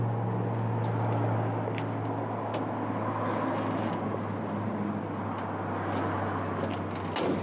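The side panel of a 1938 Buick's hood being closed, with one sharp metal clunk about six and a half seconds in as it shuts.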